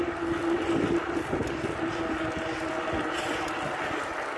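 Wind buffeting the microphone of a bicycle being ridden along an asphalt road, over a steady droning hum from the moving bike.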